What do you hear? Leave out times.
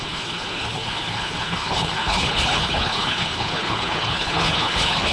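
Electric multiple-unit passenger train rolling past alongside the platform: a steady rumble of wheels on rails that grows slowly louder.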